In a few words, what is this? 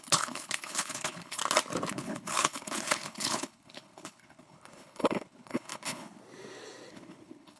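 foil wrapper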